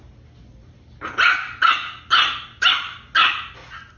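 French bulldog puppy yapping: five quick, high-pitched play barks, about half a second apart, starting a little over a second in.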